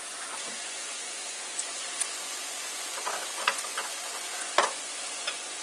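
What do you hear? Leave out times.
Vegetable pakoras deep-frying in hot oil, a steady sizzle.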